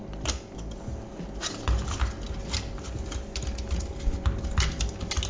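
Irregular sharp plastic clicks and taps as the clip-fastened white plastic holder of a VW instrument cluster is pressed from behind and worked loose from its clips.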